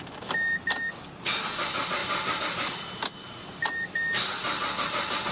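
Two short beeps, then a 2010 Mazda CX-7's starter cranking the engine for about two seconds without it catching; the two beeps and the crank come once more. The engine cranks but does not start.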